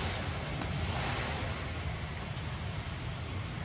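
Birds chirping, short rising high calls repeated about twice a second, over a steady low outdoor rumble.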